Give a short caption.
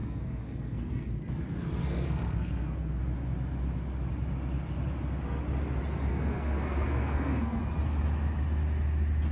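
A heavy truck's engine running as it drives past close by.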